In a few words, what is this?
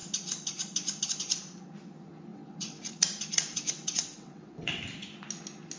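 scissors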